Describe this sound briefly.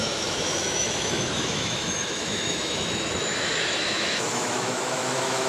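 C-130H Hercules' Allison T56 turboprop engines running on the ground, eight-bladed propellers turning.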